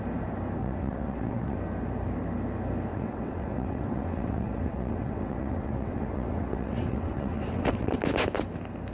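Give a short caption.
Handling noise from a phone filming against a plastic container.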